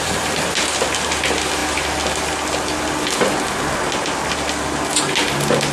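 Pizza waffle filled with sauce, cheese and salami sizzling and crackling as it bakes between the cast-iron plates of a closed waffle iron, with many small pops over a steady low hum.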